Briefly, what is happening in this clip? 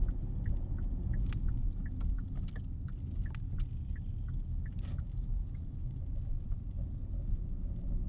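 Car engine and tyre rumble heard from inside the cabin.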